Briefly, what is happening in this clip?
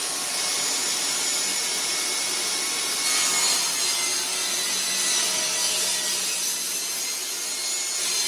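Table saw running steadily with a whining motor, its blade ripping pine boards lengthwise.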